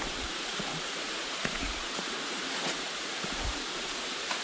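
Steady rush of flowing water, with a hiker's soft, irregular footsteps and small crunches on the trail.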